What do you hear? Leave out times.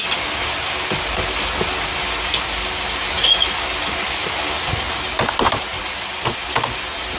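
A metal spoon clinking against a ceramic mug in scattered bursts while coffee is stirred, the clinks sharp and irregular over a steady faint hiss.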